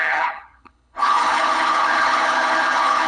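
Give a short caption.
Recorded steam whistle sounds played through a small dual sugar-cube speaker, driven by an Adafruit Audio FX Mini soundboard and a 2.5 W mono amp.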